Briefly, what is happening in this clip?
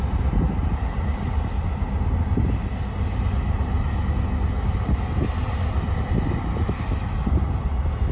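Loud, steady low rumble of the ferry Ulysses's engines and thrusters as the ship pulls away from its berth, with a faint steady hum above it and irregular low thumps throughout.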